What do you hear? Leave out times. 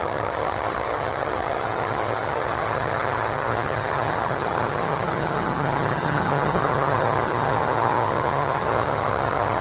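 A steady rushing noise.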